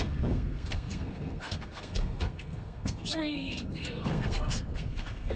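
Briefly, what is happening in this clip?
Wind buffeting the microphone over water, with repeated sharp knocks and thuds on a fiberglass boat's deck and transom. Indistinct voices come and go.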